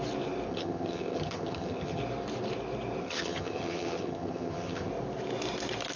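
Foil booster-pack wrapper crinkling and tearing as it is opened, starting about two-thirds of the way in and growing louder. Before that, only faint clicks of trading cards being handled.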